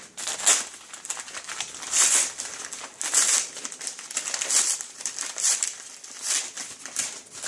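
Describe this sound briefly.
Plastic packaging crinkling and rustling as it is handled and pulled apart, with many sharp crackles throughout.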